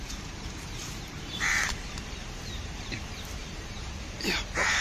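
A bird calling outdoors: three short calls, one about one and a half seconds in and two close together near the end.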